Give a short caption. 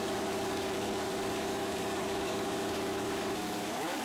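Ferrari F1-75 Formula 1 car's 1.6-litre turbocharged V6 engine firing up for its first start and running at a steady fast idle.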